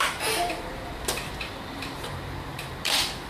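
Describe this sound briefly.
Surface Pro 3 tablet being unclipped from one magnetic Type Cover and clipped onto another: a few light clicks and knocks.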